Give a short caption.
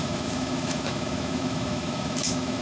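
Small paper and plastic packaging being opened and crinkled by hand.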